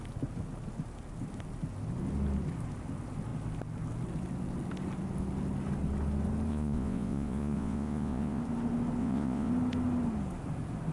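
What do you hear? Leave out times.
Steady rain and muddy runoff water running along a street gutter.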